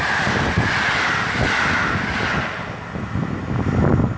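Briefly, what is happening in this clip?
Passenger train hauled by an EU07 electric locomotive passing at speed.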